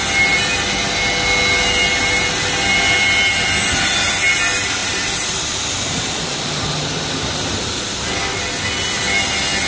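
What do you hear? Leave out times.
CNC saw-blade wood cutting machine sawing a wooden board: a steady mix of noise and a high spindle whine.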